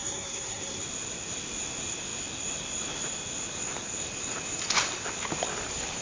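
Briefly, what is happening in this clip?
Crickets chirring steadily in the night.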